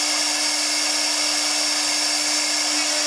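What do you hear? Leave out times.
Tiptopcnc 1325 CNC router spindle spinning at high speed, its V-shaped engraving bit cutting into MDF board. A steady high whine over a lower hum.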